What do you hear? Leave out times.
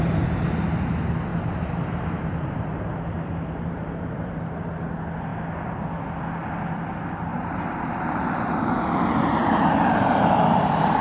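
Airbus A320 jet engines at takeoff power.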